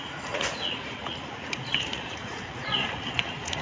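Metal spoon whisking thick yogurt in a glass bowl, with light clinks against the glass. Faint short bird chirps sound about once a second in the background.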